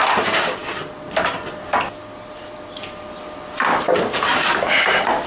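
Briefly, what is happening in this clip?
Thin sheet metal scraping and rattling as it is handled and slid into a hand-operated sheet-metal brake.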